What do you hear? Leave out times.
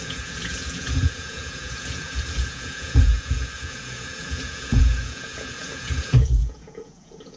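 Kitchen tap running into a sink.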